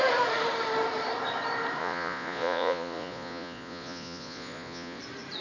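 High-pitched whine of an RC hydroplane's brushless electric motor running flat out, a 3030KV motor on a 4S LiPo pack. The pitch drops and the sound fades as the boat races away. It stays faint for a couple of seconds, then swells again as the boat comes back near the end.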